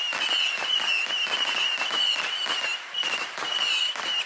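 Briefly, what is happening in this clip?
Raccoon Fireworks 'A Million Missiles' 300-shot Saturn missile battery firing continuously: a rapid, dense stream of popping shots under a steady high whistle.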